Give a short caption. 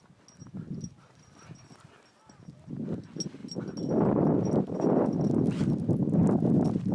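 Dogs running in snow.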